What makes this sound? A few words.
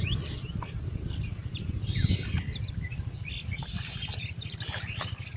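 birds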